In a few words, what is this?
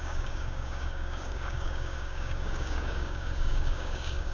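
vehicle engine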